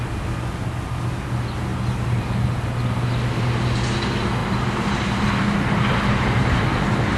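Van's RV-8 single-engine propeller plane at full power on its takeoff roll and climb-out, heard from a distance as a steady engine drone that grows somewhat louder about halfway through.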